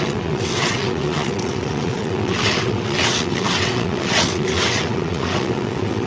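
Hands mixing and kneading crumbly flour and milk into dough in a metal bowl: a run of soft rustling, squishing strokes, a little more than one a second, over a steady low hum.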